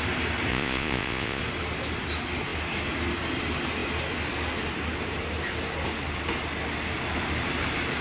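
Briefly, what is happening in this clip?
State Railway of Thailand passenger train rolling past along the platform.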